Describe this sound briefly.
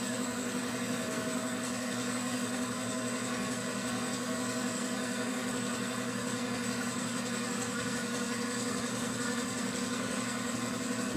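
Air compressor for the paint spray gun running steadily with a constant hum.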